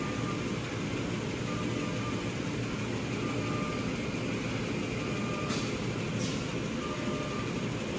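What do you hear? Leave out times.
Epilog Fusion laser engraver running an engraving job.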